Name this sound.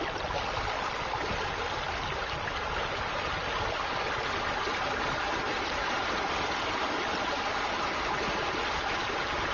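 running water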